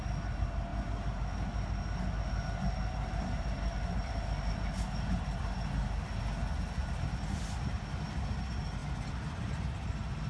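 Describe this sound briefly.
Freight train passing close by.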